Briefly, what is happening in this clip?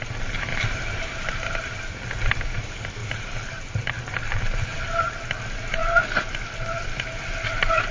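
Trek Fuel EX 8 full-suspension mountain bike ridden fast down a dirt singletrack: a steady low rumble from the tyres and wind, scattered rattles and clicks from the bike, and a buzzing tone that keeps cutting in and out.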